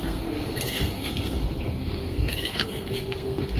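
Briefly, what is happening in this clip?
A knife cutting through a green sweet pepper held in the hand, a scatter of faint, irregular crisp cuts and clicks.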